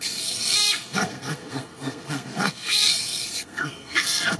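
Female macaque calling loudly for help in distress: two long harsh screams about two and a half seconds apart, with shorter calls between and after them.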